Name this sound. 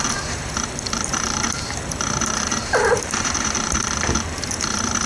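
cat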